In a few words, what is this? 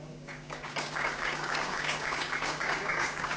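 applause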